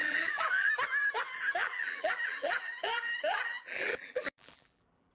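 A person laughing in a run of about ten short rising bursts, two or three a second, that stops about four and a half seconds in.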